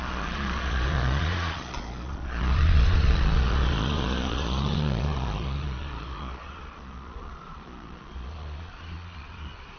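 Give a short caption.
A motor vehicle driving past on the road, its engine note shifting in pitch as it pulls through the gears.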